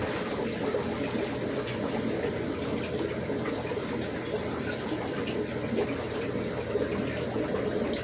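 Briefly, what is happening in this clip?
Steady bubbling and trickling of water from the running aquarium filtration in a room of fish tanks, over a low steady hum.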